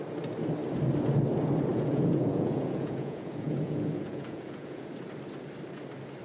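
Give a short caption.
Steady rain with thunder.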